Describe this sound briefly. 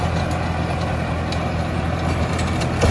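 Mahindra 605S tractor's engine running steadily under load while driving a rotavator through the soil.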